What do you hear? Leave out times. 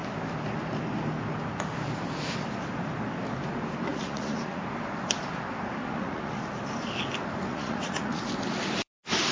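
Hobby knife blade scoring and trimming masking tape on a painted surface.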